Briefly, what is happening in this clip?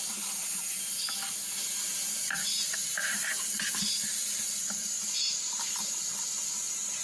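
Bamboo sticks tapping and scraping against a plastic basin as they prod a giant centipede: a few sharp clicks.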